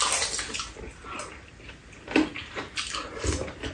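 Close-up eating sounds: wet chewing, lip smacks and noodle slurps from two people eating stir-fried tuna and octopus, as a string of short irregular smacks with a couple of louder ones in the middle.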